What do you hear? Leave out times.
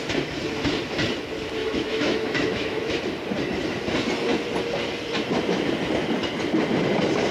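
JR West 227-series electric trains running on the tracks: a steady rumble of wheels on rail with rapid clicking over the joints and a steady motor hum.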